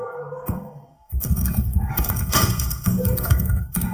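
Typing on a computer keyboard: after about a second of near quiet, a quick run of key clicks, a few of them struck harder than the rest.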